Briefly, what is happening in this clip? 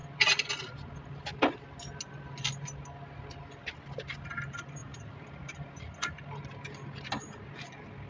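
Metal bolts and nuts clinking and tapping against a flanged check valve as they are handled and fitted by hand.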